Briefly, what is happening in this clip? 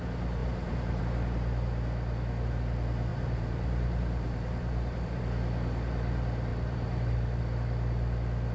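River boat's engine running steadily, with a faint high whine above it.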